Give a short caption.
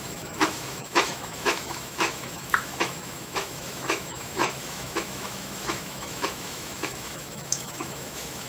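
A person chewing a tortilla chip loaded with thick salsa.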